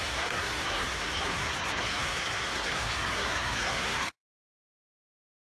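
Steady rain drumming on a roof, an even hiss heard through the workshop, which cuts off abruptly about four seconds in, leaving silence.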